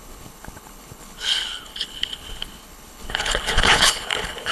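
Crackling, rubbing knocks of a hand handling the action camera, loudest between about three and a half and four seconds in, with a shorter scuff about one and a half seconds in.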